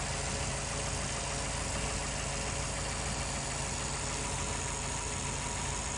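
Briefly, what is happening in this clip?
A 1956 Ford Thunderbird's Y-block V8 idling steadily at normal running temperature.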